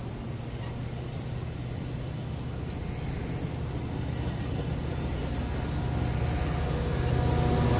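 Approaching train's diesel locomotive: a steady low engine hum that grows louder through the last few seconds.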